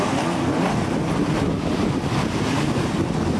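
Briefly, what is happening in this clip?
Engines of several racing jet skis running hard, overlapping, their pitch wavering up and down as the throttles change.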